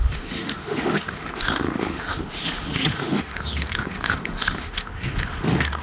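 Cat crunching dry kibble close up: irregular sharp crunches throughout, over a low purr. A low thump right at the start is the loudest moment.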